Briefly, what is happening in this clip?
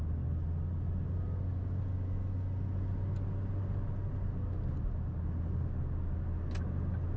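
A car driving: steady tyre and engine rumble.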